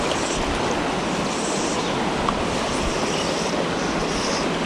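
Steady rush of a shallow mountain river running over a rocky bed.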